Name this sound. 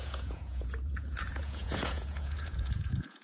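microphone rumble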